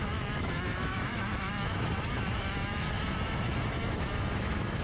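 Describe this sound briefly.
ROK Shifter kart's 125cc two-stroke engine at racing speed, heard from the driver's seat. The pitch climbs again and again as it is run up through the gears, and drops back sharply several times.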